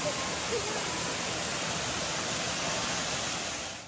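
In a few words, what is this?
waterfall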